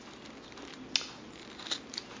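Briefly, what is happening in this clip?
A carving knife whittling a wooden dog figure: irregular short clicks and scrapes as the blade slices chips from the wood.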